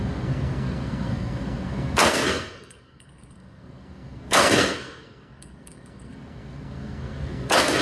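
Three single shots from an AR-15-style rifle, about two and a half and then three seconds apart, each with a short echoing tail off the walls of an indoor shooting range.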